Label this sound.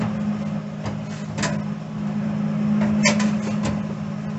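hum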